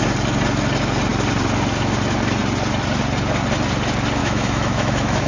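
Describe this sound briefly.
Small gas engine of a 1963 Ariens Sno-Thro 10ML60D snowblower running steadily as the machine is driven through a turn on gravel by its ratchet drive.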